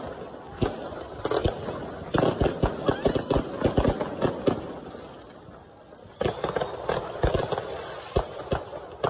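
Fireworks exploding overhead: a sharp bang at the start, then rapid runs of bangs and crackles, easing off briefly past the middle before another dense run.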